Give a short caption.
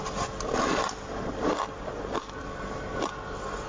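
Metal spoon scraping and crunching through thick, soft frost built up on freezer shelves.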